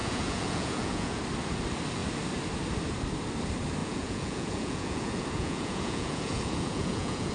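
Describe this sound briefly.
Ocean surf: waves breaking and foam washing up over a flat sand beach, a steady rushing with no separate crashes standing out.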